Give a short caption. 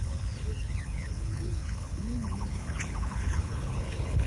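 Outdoor ambience: a steady low rumble of wind on the microphone, with a few faint bird chirps.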